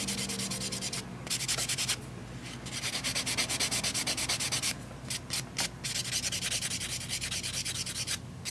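White block nail buffer rubbed rapidly back and forth over a gel nail, a fast scratchy rasp broken by a few brief pauses, smoothing the cured gel surface before the top coat.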